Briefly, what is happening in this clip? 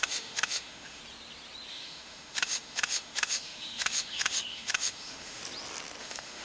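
Camera shutters clicking in irregular runs of single shots, over a steady outdoor hiss.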